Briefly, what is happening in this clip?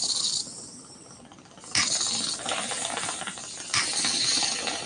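A lighter held to a bong's bowl.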